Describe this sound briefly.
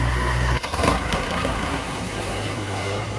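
Vehicle engine running steadily, a dubbed engine sound laid over non-motorised die-cast toy vehicles.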